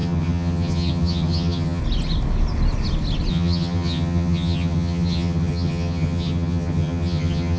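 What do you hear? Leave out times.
A flock of house sparrows chirping continuously, many short overlapping chirps, over a low steady background rumble.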